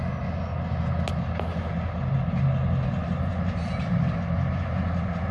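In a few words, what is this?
diesel locomotive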